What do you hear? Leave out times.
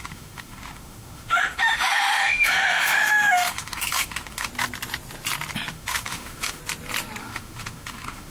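Plastic Rubik's cube layers clicking and clacking as they are turned by hand, in quick irregular runs of clicks.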